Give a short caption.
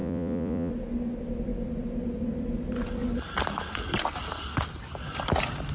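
A hiker's boot footsteps on a rocky, gravelly trail.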